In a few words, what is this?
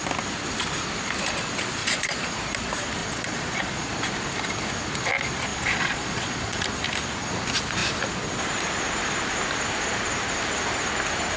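bamboo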